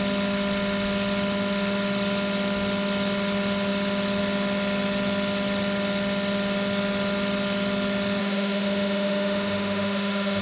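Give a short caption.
Steady electrical hum with a constant hiss from a nest-box webcam's audio feed.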